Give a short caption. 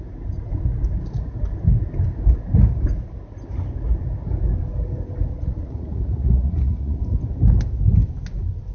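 Road noise inside a car creeping along a wet street: a low rumble from the engine and tyres that swells and eases, with scattered light ticks.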